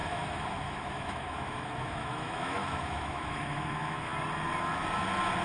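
Snowmobile engine running under way, with a steady rush of noise. It eases off slightly about half a second in and picks up again toward the end.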